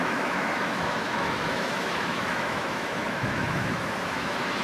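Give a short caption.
Jetfoil "Seven Island Niji" moving off the quay on its gas-turbine-driven waterjets: a steady rushing noise of the turbines and the jetted water.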